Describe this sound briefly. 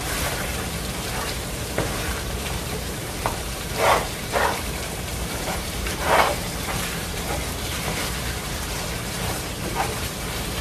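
Spiced beef sizzling in a non-stick pan as it is fried down, stirred with a wooden spatula, with short scrapes and knocks of the spatula against the pan now and then.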